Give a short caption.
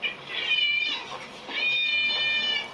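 Cats meowing: a series of about six high meows, most sliding down in pitch.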